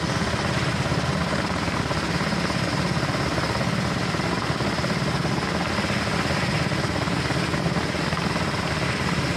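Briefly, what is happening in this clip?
Military helicopters lifting off close by: their turbine engines and rotors run in a loud, steady wash of rotor noise, with a high turbine whine above it.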